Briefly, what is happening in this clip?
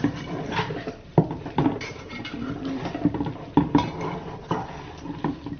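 Raw seasoned chicken drumsticks being tossed and rubbed by hand in a nonstick pot: wet handling of the meat with irregular knocks and clatters of the drumsticks against the pot.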